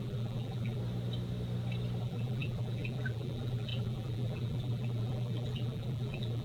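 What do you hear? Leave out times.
Aquarium filter running: a steady low hum with faint, scattered water drips and small ticks.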